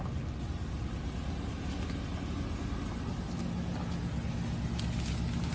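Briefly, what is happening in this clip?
Chevy C/K 1500 pickup engine running at low revs as the truck crawls over rock while towing a boat trailer.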